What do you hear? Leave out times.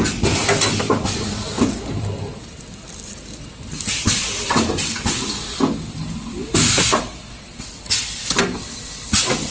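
Kitchen towel bundle packing machine running: a steady low hum.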